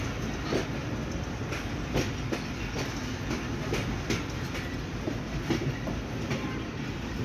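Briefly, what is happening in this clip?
Passenger train running along the track, heard from inside the coach: a steady low rumble of wheels on rail with irregular clicks and knocks.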